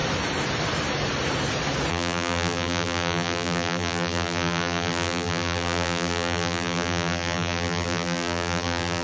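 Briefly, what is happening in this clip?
Small waterfall pouring through a narrow rock gorge into a round plunge pool: a steady, unbroken rush of falling water.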